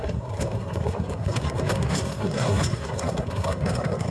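A vehicle's engine running steadily as it travels slowly over a gravel driveway, with irregular clicks and rattles from the vehicle and the stones, and a sharper knock about two and a half seconds in.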